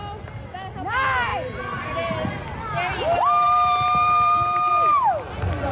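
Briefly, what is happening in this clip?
Sounds of a basketball game in a gym: a ball being dribbled on the hardwood, with sneakers squeaking on the floor in short chirps throughout, mixed with spectators' voices.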